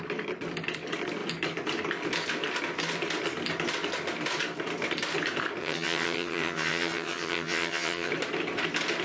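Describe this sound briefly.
Many balls rolling and knocking together along a plastic wave-shaped marble-run track.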